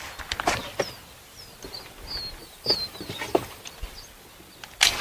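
Pheasant poults cheeping: short, high, falling peeps in quick succession. Soft knocks and rustles of handling run alongside, and a sharp click comes about five seconds in.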